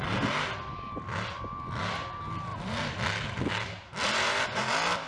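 Mega truck engine running and revving in repeated surges, its pitch rising and falling. A steady single tone is held for about two seconds about half a second in.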